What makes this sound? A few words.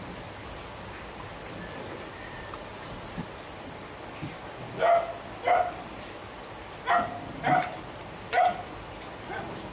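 dog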